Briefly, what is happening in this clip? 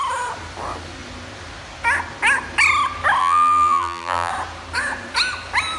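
A very young puppy howling in small attempts.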